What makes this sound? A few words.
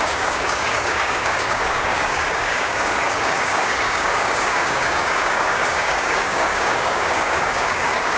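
applause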